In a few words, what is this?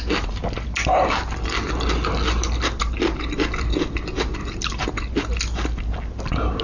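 chewing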